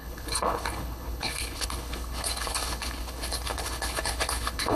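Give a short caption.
A fork whipping instant coffee, sugar and cold water by hand in a bowl, clicking fast and continuously against the bowl, with now and then a louder knock. The mixture is being beaten into a thick, meringue-like dalgona coffee cream.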